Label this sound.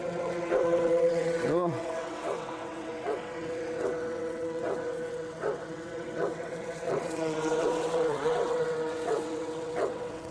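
dog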